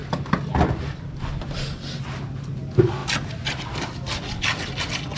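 Shovel scraping and spreading wet concrete on a hand-poured slab: a series of rough scrapes, closest together in the second half, with a single sharp knock a little past halfway.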